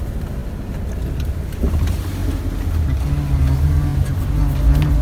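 Car engine and road noise heard from inside the cabin, a low rumble that slowly grows louder. A steady engine hum comes in about halfway through.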